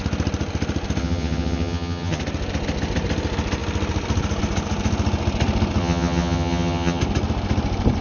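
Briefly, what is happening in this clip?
Motec riding lawn tractor's petrol engine running steadily.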